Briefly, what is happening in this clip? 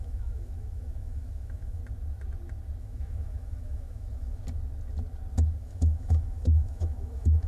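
Steady low rumble inside a wooden barn owl nest box.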